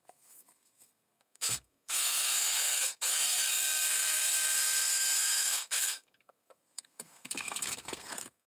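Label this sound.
power screwdriver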